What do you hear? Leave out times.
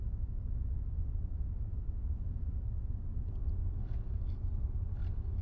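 Wind buffeting the microphone throughout.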